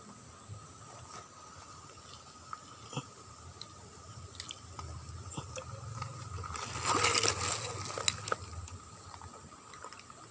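Shallow stream water with small clicks and handling noises at the water's edge, and a brief louder splash about seven seconds in.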